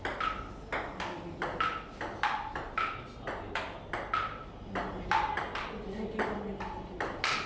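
Table tennis rally: the ball clicks back and forth between paddles and table, about two to three sharp hits a second, the bounces on the table ringing briefly.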